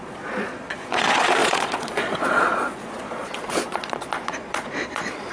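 Cardboard chocolate frog box being handled and picked at: a loud papery rustle about half a second in, then a string of small clicks and crackles as the card flaps are pried at.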